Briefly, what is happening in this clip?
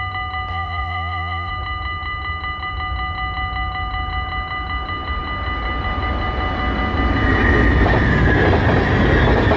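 Level-crossing warning bells ringing with a quick steady pulse.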